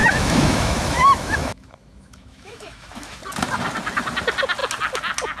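Ocean wave crashing over a seawall, a loud rush of spray with a couple of brief cries on top, cut off suddenly about one and a half seconds in. After a short quiet gap comes a fainter, rapid series of short pulses, about six a second.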